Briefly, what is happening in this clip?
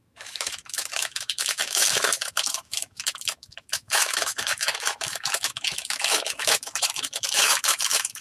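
Foil trading-card pack being handled and torn open by hand.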